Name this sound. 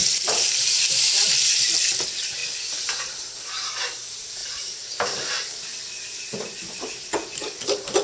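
frying food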